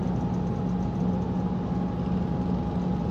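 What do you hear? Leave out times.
Diesel locomotive engine running at low power, a steady hum with a constant higher whine.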